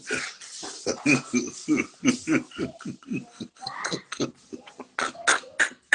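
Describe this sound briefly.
A man laughing hard, in a long run of quick, breathy bursts.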